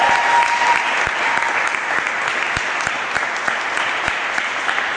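Small audience applauding, with individual hand claps distinct in a steady patter.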